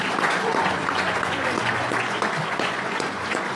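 Audience applauding, with sharp single claps close to the podium microphone standing out at about three a second.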